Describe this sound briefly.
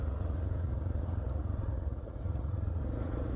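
Suzuki DR650's single-cylinder four-stroke engine running while the bike is ridden.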